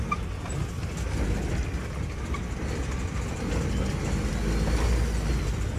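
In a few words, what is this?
diesel truck engine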